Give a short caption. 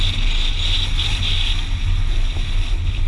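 A car driving, heard from inside the cabin.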